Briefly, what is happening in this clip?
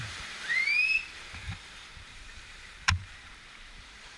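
Whitewater rushing down a steep, rocky creek, heard from a kayak running the rapid.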